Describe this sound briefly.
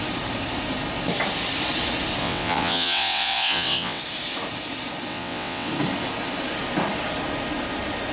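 Doosan DNM400 vertical machining center running with a steady whirring hiss and a faint whine, broken by several short, loud bursts of hiss.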